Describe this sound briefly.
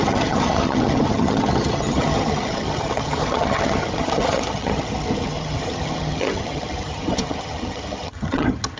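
SUV engine running on a dirt track.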